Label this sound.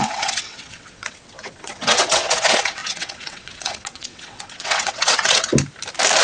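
plastic bag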